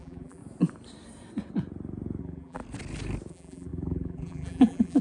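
Munchkin cat purring right at the microphone, the low rumble swelling and fading with its breathing. A few short, sharp sounds cut through it, the loudest a quick run of three near the end.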